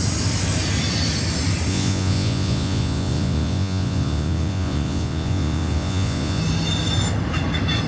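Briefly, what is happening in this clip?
BNSF double-stack intermodal freight train rolling past close by: a loud, steady rumble of steel wheels on rail, with thin high-pitched wheel squeals coming and going a few times.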